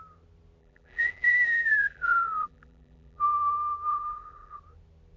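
Eastern screech owl call, the whinny: clear whistled notes that slide down in pitch, then a longer note held on one pitch, used to call owls during an owl count.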